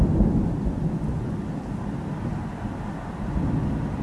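Thunder rumbling low and rolling on, loudest at first and slowly easing off. It is the thunder from a lightning flash about 18 seconds earlier, so the strike was some 6 km away.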